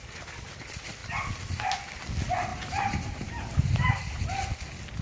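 Dull hoofbeats of a saddled horse loping on soft dirt, with short high calls repeating irregularly over them.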